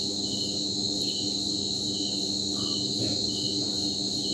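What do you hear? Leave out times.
Crickets chirping steadily.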